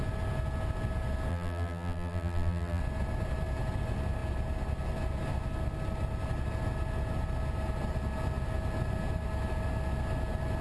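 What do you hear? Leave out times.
Helicopter engine and rotor noise heard inside the cabin.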